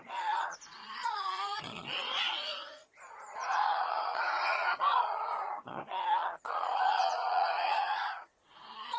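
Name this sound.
Tasmanian devil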